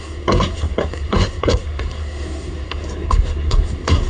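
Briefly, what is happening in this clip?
A hand kneading soft pumpkin and glutinous-rice-flour dough in a plastic bowl, making irregular knocks and pats as the dough is pressed and slapped against the bowl.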